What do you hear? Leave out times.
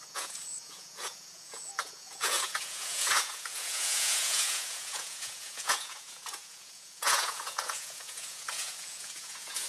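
Egrek, a long-poled oil palm harvesting sickle, hacking at palm fronds and fruit-bunch stalks: a string of sharp cuts and knocks.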